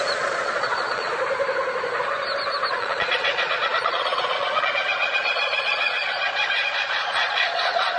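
A dense chorus of bird calls: many short chattering notes overlapping without a break.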